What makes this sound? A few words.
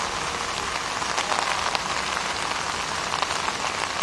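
rain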